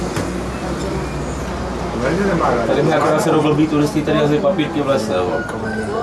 Hradištko, Czech Republic - u kukulinka
Střední Čechy, Česko, European Union, 17 May 2013